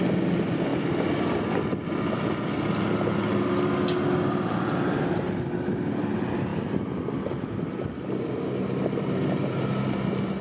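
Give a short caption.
Off-road vehicle engine running steadily while driving, its pitch rising and falling slightly, under loud wind noise buffeting the microphone.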